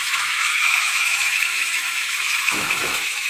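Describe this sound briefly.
Raw chicken pieces sizzling in hot oil with onions in a frying pan: a steady sizzle that starts as the chicken goes in.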